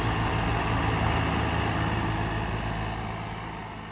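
Farmtrac 60 tractor's diesel engine running steadily under load as it pulls a trolley heaped with soil through sand. The engine sound fades gradually in the second half.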